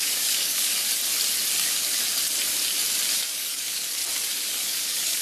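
Squid rings and tentacles sizzling steadily in hot oil in a frying pan, easing slightly about three seconds in.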